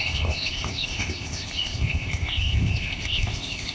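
Many small birds chirping and twittering in quick, overlapping calls, over a low, uneven rumble that swells twice in the middle.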